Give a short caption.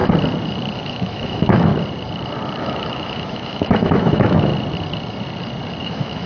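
Aerial fireworks shells bursting about three miles away.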